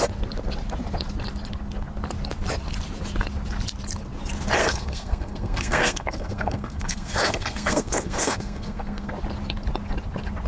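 Close-miked eating of a braised pork trotter: biting and chewing the meat, with gloved hands pulling it apart. Several louder bursts come in the middle stretch.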